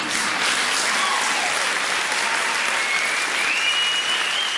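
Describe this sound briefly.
Theatre audience applauding.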